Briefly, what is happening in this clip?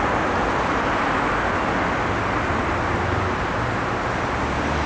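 Road traffic on a busy city street: a steady rush of passing cars, swelling and fading as vehicles go by.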